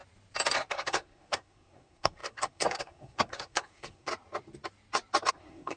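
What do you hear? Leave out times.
Scattered metallic clicks, taps and rattles of a wrench and clamp fittings being handled as a drill press table's column clamp is adjusted and tightened.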